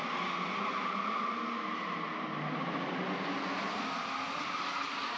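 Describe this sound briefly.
BMW E36 drift cars sliding sideways under power, engines held at high revs with tyres squealing, a loud and unbroken sound.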